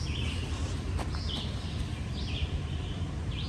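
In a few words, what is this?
bird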